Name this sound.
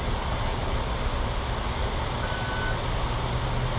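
car engine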